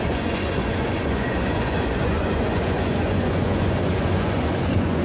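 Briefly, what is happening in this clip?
Freight train's tank cars and covered hoppers rolling past at speed: a steady rumble of steel wheels on rail with clickety-clack over the joints, and a faint high wheel squeal now and then.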